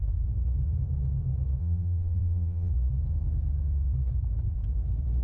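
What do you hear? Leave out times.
OBS pickup truck's engine and exhaust heard from inside the cab while driving, a loud, steady low rumble.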